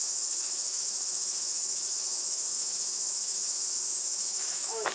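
Dense, steady insect chorus: an unbroken, high-pitched buzz.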